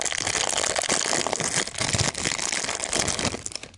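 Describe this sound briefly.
Plastic and cellophane soap wrappers crinkling as hands handle wrapped bars of soap, in long stretches of crackling with brief lulls between them. Short clicks of hard soap bars knocking together come through the crinkling.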